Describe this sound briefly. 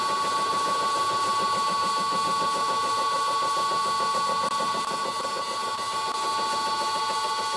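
Vintage Karger lathe running an 80 mm carbide-insert face mill (shell mill) through a face-milling cut on a steel block: a steady whine from the lathe over the fast, fine rattle of the inserts cutting.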